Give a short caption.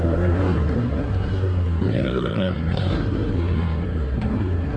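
Can-Am ATV engine running hard and revving up and down through the throttle as it is ridden over a rough dirt track, with wind rushing over the onboard microphone.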